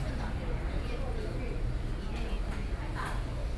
Yilan City, Taiwan - Traditional Market
Walking in the building's traditional markets, From the ground floor to the first floor, Binaural recordings, Zoom H4n+ Soundman OKM II
5 November 2013, 09:11